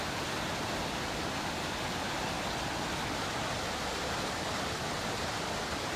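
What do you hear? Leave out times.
Steady rushing of flowing water, an even unbroken roar such as a river current or rapids.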